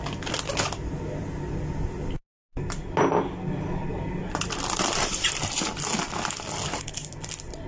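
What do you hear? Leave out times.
Plastic instant-noodle packet crinkling and rustling as it is handled and opened, and the seasoning sachets and noodle block are taken out.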